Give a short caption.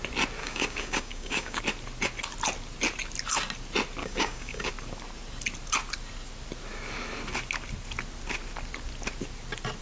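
Close-miked chewing and biting of an omelette with tomatoes wrapped in lavash flatbread and eaten by hand, with many sharp mouth clicks.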